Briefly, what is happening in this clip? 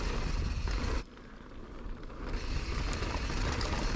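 Downhill mountain bike descending a rough trail: a steady, loud rush of riding noise with frequent small knocks and rattles.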